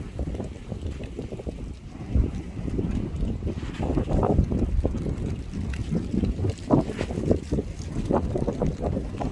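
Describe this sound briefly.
Wind buffeting the microphone in irregular gusts, a rough low rumble with no steady tone.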